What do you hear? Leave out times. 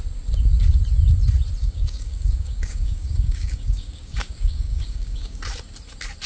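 Insects chirping.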